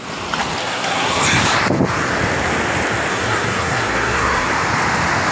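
Steady rushing of muddy floodwater pouring across a road during a downpour, with wind buffeting the microphone near the end.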